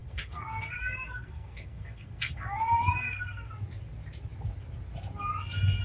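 A kitten meowing three times. Each call is a high-pitched mew about a second long that rises and then falls in pitch.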